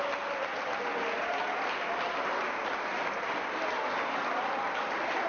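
A large seated audience applauding, dense and steady clapping throughout.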